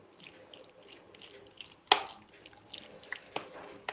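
Metal spoon stirring flour-coated raw liver pieces in a plastic colander: soft, wet squishing with a sharp click of the spoon against the bowl about two seconds in and a few lighter clicks near the end.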